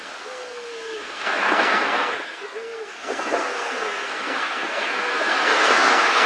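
Surf washing in around a leatherback sea turtle at the water's edge: two swells of rushing water, one about one and a half seconds in and a bigger one near the end, falling back between them. Short faint hums repeat underneath.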